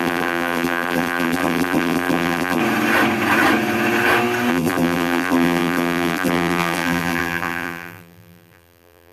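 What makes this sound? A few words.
blender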